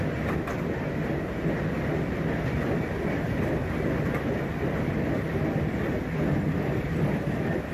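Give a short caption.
Hay-handling machinery running together: a round-bale unroller shredding a round bale onto a conveyor that feeds a John Deere small square baler. It runs steadily and loudly.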